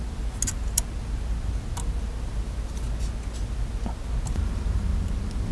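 Scattered light clicks and ticks of small steering-wheel hardware being handled and fitted at the wheel's centre, over a low steady rumble.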